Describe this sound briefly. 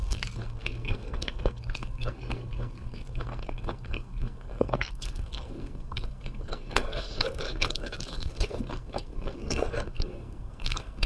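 Close-miked chewing and biting of cooked octopus tentacles in spicy sauce, with many small mouth clicks and smacks.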